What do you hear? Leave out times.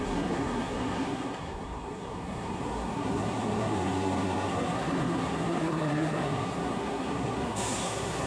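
A Class 159 diesel multiple unit pulls out and passes close by, its diesel engines working under power over a steady rumble from the rails.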